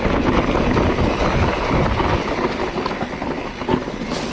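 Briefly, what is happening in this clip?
Steady rumbling ride noise from a mountain bike in motion, with wind buffeting the microphone and a few brief rattles and clicks.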